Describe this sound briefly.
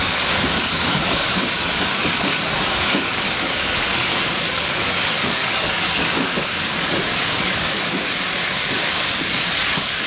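Steady hiss of escaping steam from a steam train's locomotive.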